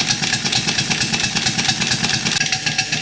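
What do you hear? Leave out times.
Scale-model Burrell showman's engine running steadily, its exhaust beating rapidly and evenly while it drives a small generator through a rubber belt.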